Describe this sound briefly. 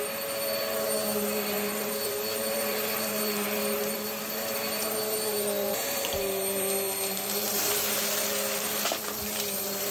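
Upright vacuum cleaner running over carpet with a steady motor hum.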